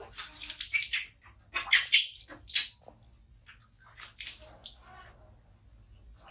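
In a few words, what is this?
water splashing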